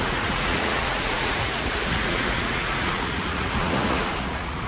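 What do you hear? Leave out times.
Wind gusting over the microphone outdoors.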